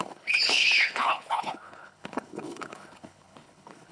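A child's high-pitched excited shout, rising and falling, about half a second in, with a brief bit of voice after it. The rest is quieter, with a few faint clicks.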